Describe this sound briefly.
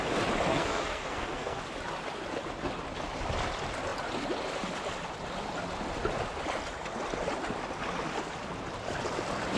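Sea waves washing against a rocky shore, with wind buffeting the microphone.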